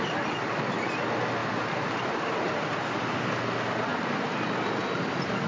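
Model train of IRT redbird subway cars running on its track, a steady rolling rumble of wheels and motors.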